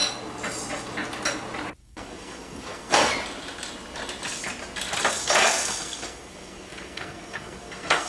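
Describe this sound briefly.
Irregular clatter of sharp clicks and knocks from hard household objects, like dishes and utensils being handled.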